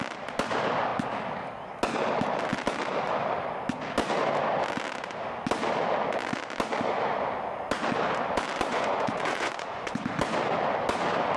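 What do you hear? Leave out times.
AFW Red Sky 36-shot 200-gram consumer firework cake firing in rapid succession.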